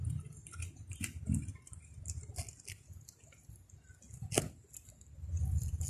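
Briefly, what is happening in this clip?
Scattered light crackles and clicks.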